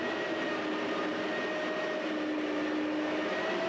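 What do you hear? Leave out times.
Menck M260 cable excavator's diesel engine running steadily under load.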